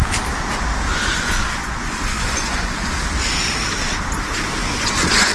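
Car driving, heard from inside the cabin: a steady low road and engine rumble.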